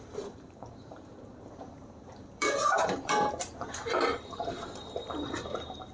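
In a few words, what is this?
spatula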